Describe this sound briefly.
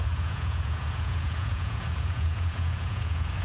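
Engines of a column of tracked armoured infantry fighting vehicles running at low speed as they drive past, a steady low rumble.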